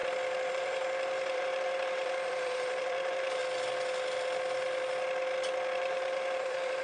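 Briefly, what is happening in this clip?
Wood lathe running with a steady whine while a hand chisel cuts into the spinning wooden spindle, a continuous scraping as shavings come off.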